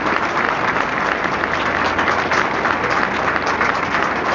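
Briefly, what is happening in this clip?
An audience applauding.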